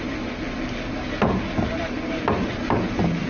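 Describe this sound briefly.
Butcher's meat cleaver chopping beef on a round wooden chopping block: several sharp, irregularly spaced chops.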